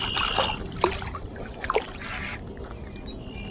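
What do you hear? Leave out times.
River water splashing and sloshing in short bursts around a hooked smallmouth bass as it is brought in and landed by hand.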